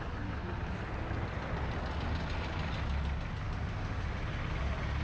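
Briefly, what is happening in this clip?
Busy street traffic close by: motor vehicles running and passing, a steady low engine rumble under road noise.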